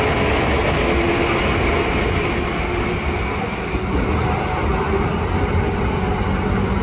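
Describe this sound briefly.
Electric KRL commuter trains at a station platform.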